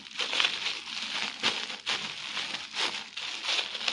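Clear plastic wrapping crinkling as hands pull at it and unwrap it, in an irregular run of crackles.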